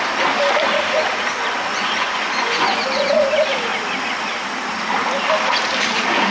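Outdoor bush ambience with a steady background hiss and faint scattered ticks. Two short warbling bird calls stand out, one about half a second in and a longer one about two and a half seconds in.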